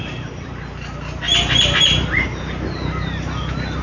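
Birds chirping: a quick run of three or four high calls about one and a half seconds in, followed by scattered short falling chirps.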